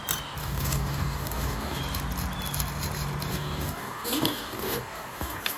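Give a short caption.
Masking tape being trimmed with a snap-off utility knife against a steel axe head: faint scrapes and clicks.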